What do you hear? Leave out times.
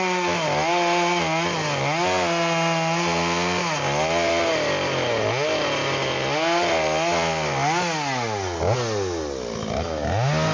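Two-stroke chainsaw carving wood, its engine revving up and down again and again as the throttle is worked.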